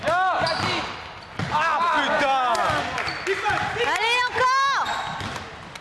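Basketball shoes squeaking on a wooden gym floor: clusters of short, sharp squeaks that swoop up and down in pitch, about half a second in, around two seconds and again near five seconds, with the ball bouncing on the floor.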